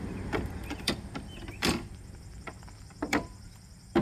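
Folding boat swim ladder being swung up and stowed on the stern: a handful of sharp clanks and clicks as the sections fold and latch, the loudest about two seconds in and again near the end.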